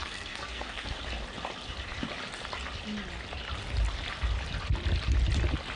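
Chicken wings deep-frying in oil in Dutch ovens on a propane camp stove: a steady sizzle with a few sharp pops. From about three and a half seconds in, low thumps and rumbling from the camera being moved are the loudest sounds.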